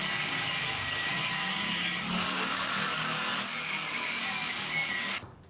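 A power tool running steadily, a dense whirring noise whose tone shifts a little about two seconds in, then stops suddenly about five seconds in.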